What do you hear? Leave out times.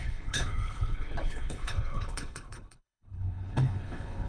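A run of irregular sharp clicks and knocks over a low rumble.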